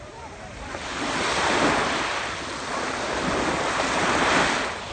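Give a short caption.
Small waves breaking and washing up a sandy beach.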